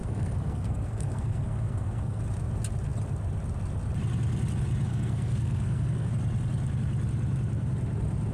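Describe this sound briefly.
A 1952 Mercury's flathead V8 running as the car drives on a gravel road, heard from inside the cabin with tyre and gravel noise.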